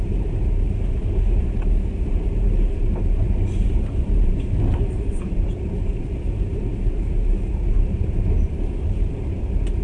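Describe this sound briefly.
Passenger train running along the track, heard from inside the carriage.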